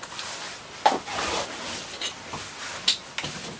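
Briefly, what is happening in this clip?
Plastic toys and packaging being handled: a few scattered light clicks and knocks with soft rustling between them.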